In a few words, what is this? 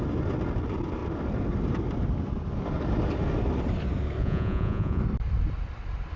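vehicle engine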